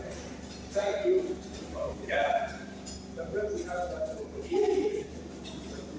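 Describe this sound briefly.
Indistinct voices talking in short phrases, with no clear words, over a low steady hum.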